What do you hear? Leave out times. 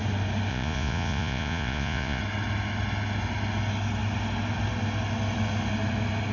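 Steady low engine drone of a New Holland TC5.30 combine harvester running under load while cutting wheat, with an even, unchanging hum.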